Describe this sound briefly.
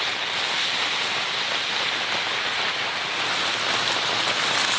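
Steady rain on the tent, mixed with pork and onions sizzling on a griddle over a gas camp stove.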